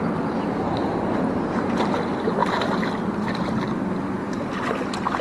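Steady rush of river current while a spinning reel is cranked, with a hooked trout splashing and thrashing at the water's surface from about five seconds in.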